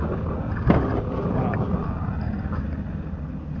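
Low rumbling handling noise on a handheld camera's microphone as the camera is moved about, with a sharp knock about a second in and another near the end.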